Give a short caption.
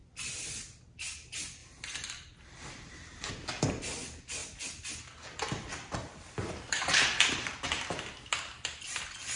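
Aerosol spray-paint can spraying in a string of short bursts with brief pauses between them.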